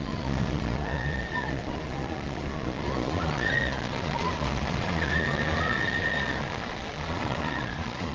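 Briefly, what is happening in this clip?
White Lightning wooden roller coaster train rumbling along its track.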